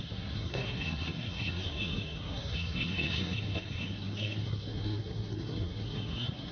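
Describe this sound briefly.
Quad bike (ATV) engines idling and running slowly in a queue, a steady low rumble.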